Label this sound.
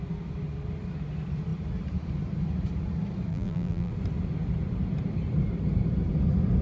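jet engine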